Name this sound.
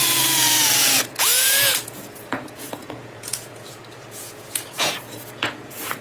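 power drill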